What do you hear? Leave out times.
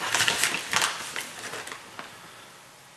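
Plastic bag of shredded mozzarella crinkling as a hand reaches in and sprinkles cheese.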